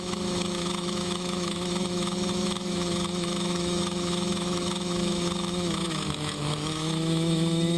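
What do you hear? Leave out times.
Quadcopter's electric motors and propellers whirring steadily at close range, heard from the camera mounted on the craft.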